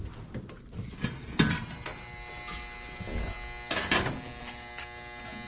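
Luxaire gas furnace's draft inducer motor running with a steady buzzing whine. The sheet-metal front panel clunks twice as it is pulled off, about one and a half and three and a half seconds in.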